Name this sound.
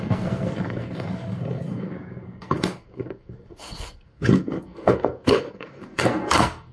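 salad spinner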